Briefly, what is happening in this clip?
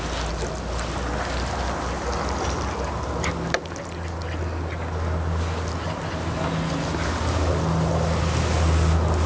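People eating spicy raw-fish noodles with chopsticks: slurping and chewing, with small clicks of chopsticks and bowls, over a steady low rumble.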